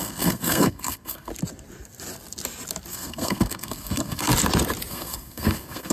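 A cardboard shipping box being cut open with a pocket knife: the blade slicing through packing tape and cardboard, with scraping and rustling and several sharp taps in the second half.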